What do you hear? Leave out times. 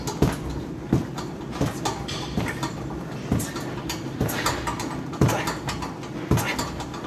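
Boxing gloves punching a heavy bag: irregular thuds, often two or three in quick succession, over a steady low background hum.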